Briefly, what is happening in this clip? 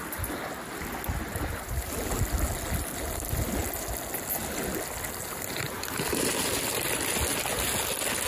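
Wind gusting across the microphone in uneven low rumbles.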